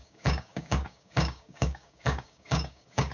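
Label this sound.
shock pump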